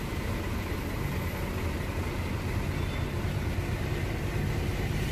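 Hino 500 truck's diesel engine idling steadily, heard from inside the cab.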